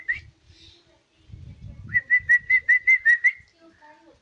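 A man whistling a rapid run of short, even notes at one pitch, imitating a bird call. One run stops just after the start; a second starts about two seconds in and lasts about a second and a half.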